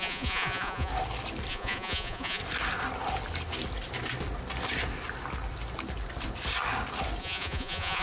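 A spatula stirring raw rice into chicken and its juices in a nonstick skillet: irregular scrapes and rustles of the grains with soft wet sounds, a few strokes louder than the rest.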